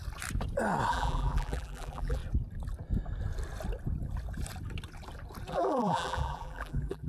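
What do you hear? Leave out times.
An exhausted angler's heavy breathing and groans while fighting a large fish.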